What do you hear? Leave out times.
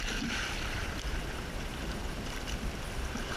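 Rowing boat under way at a slow, steady stroke.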